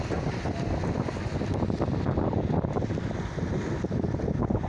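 Wind buffeting a mobile phone's microphone over choppy river water: a loud, constant low rumble with fast gusty fluctuations and the wash of the waves beneath.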